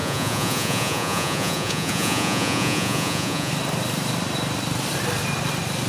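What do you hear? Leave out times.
Steady outdoor background noise: a low even rumble with a faint high steady tone above it, and no calls from the monkeys.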